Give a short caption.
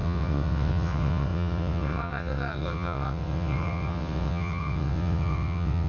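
Heavy diesel truck engines running steadily under load as a flatbed carrier tows a dump truck that failed to climb the grade.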